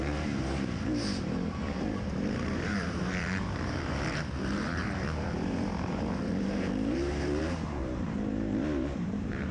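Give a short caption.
Off-road dirt bike engine heard close up from the bike being ridden, revving up and down over and over as the throttle is worked, its pitch rising and falling with each change.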